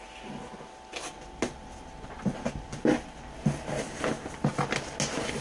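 Scattered clicks, snips and taps of scissors and a glued paper-wrapped box being handled, starting about a second in and growing busier toward the end.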